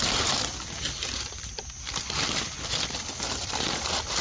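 Dry leaf litter rustling and crinkling as a hand brushes the leaves aside around a mushroom, a louder burst at the start and then soft, scattered crackles.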